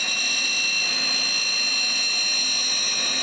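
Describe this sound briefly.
Tool and cutter grinder, a Russian clone of a Cincinnati No. 2, running with a steady motor hum while an end mill's flutes are sharpened on its wheel.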